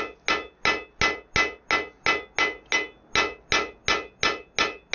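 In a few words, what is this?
anvil hammering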